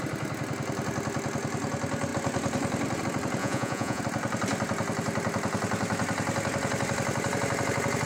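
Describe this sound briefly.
Homemade tractor's 5 hp single-cylinder diesel engine running steadily with a rapid, regular firing beat as the tractor drives and works a tine cultivator.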